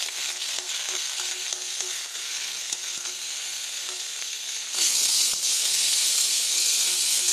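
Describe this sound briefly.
Chopped onion, carrot and capsicum sizzling in a kadhai as they are stirred with a spatula.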